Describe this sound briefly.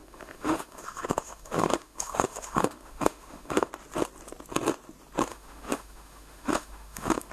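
Teeth biting and chewing chunks of frozen coloured ice, many crisp crunches in quick succession.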